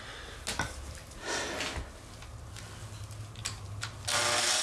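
A few faint handling clicks and a rustle, then about four seconds in a cordless drill starts up and grows louder quickly. It is spinning a wooden spindle against a wooden hearth board to build friction heat for a fire.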